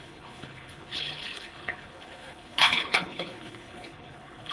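Water being poured into a metal cooking pot of chickpea curry, trickling and splashing, with a few sharp metal clanks, the loudest about three seconds in.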